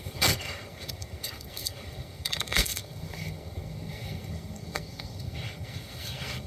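Knife work on dry aspen wood: a few soft scrapes and shaving sounds of the blade, a light knock near the start, and one sharp crack of wood about two and a half seconds in, the loudest sound.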